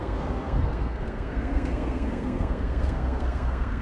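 Steady outdoor background noise with a strong low rumble and a few faint clicks.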